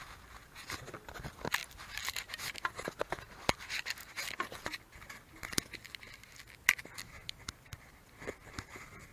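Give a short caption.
Irregular clicks, taps and scrapes of handling right against a keychain camera's microphone, with no steady motor sound.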